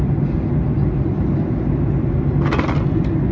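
Airliner cabin in flight: a steady low drone of engines and airflow. About two and a half seconds in there is a brief hissing rustle, followed by a small click.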